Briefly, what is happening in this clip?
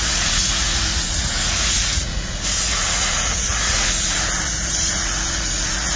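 Air-fed paint spray gun hissing as it sprays paint, breaking off briefly a few times, over a steady low hum.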